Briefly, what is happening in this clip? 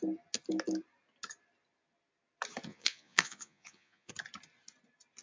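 Typing on a computer keyboard: rapid key clicks in irregular bursts.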